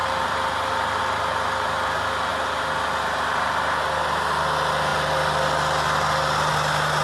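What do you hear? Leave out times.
Wood-Mizer LT40 band sawmill running: its engine runs steadily under load while the band blade cuts lengthwise through a walnut log.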